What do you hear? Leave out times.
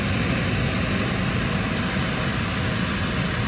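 Hot air balloon's propane burner firing in one long blast.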